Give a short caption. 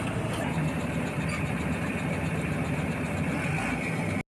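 Hyundai 215L crawler excavator's diesel engine running steadily under working load while it digs and swings mud.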